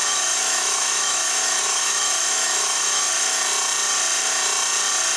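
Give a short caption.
A motor-driven machine running steadily, an even whirring hum that does not change.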